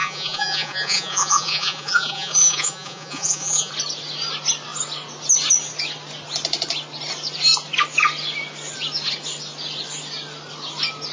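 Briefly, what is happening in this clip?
Many birds chirping densely and continuously, with a faint steady low hum underneath.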